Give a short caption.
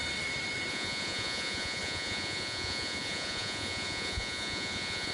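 Boeing 737 jet engines running close by with a steady high-pitched whine over a rushing noise.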